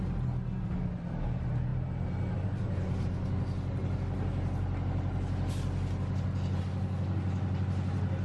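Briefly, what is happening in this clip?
Inside a moving London double-decker bus: a steady low hum of the engine and drivetrain with road noise.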